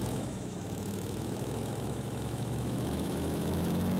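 Airboat's Katech-modified GM LT5 V8 running with the propeller turning: a steady, loud engine drone whose pitch rises a little near the end.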